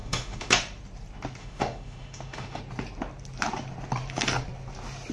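Scissors cutting the packing tape on a cardboard carton, then the carton being opened and a foam-wrapped bowl pulled out: a run of irregular snips, scrapes, rustles and knocks, the loudest about half a second in.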